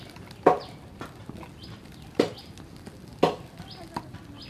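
Three sharp knocks, each with a short ring, spaced one to two seconds apart, over faint high bird chirps.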